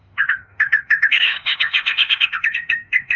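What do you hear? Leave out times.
Yellow-vented bulbul calling: a rapid series of short, bubbly notes.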